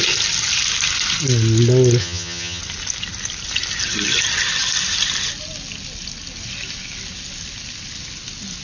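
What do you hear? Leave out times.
Masala-coated fish sizzling as the pieces are laid into hot coconut oil in a frying pan.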